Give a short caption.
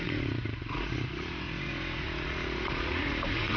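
Dirt bike engine revving up and down as the bike rides through shallow floodwater on a trail, with bursts of splashing and clatter.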